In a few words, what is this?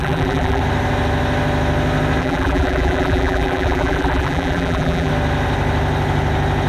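diesel engine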